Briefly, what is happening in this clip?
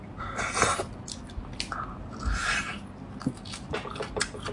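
Close-miked chewing and mouth sounds of someone eating spicy braised beef bone marrow.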